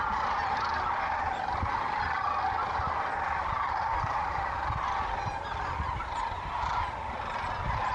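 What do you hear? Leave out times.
A large flock of geese calling continuously, a dense chorus of many overlapping honks.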